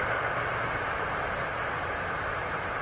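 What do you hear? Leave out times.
Container freight train rolling away around a curve, its steady wheel and rail noise slowly fading as it recedes.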